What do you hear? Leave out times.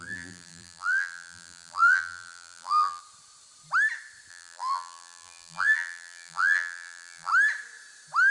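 Grey-cowled wood-rail calling.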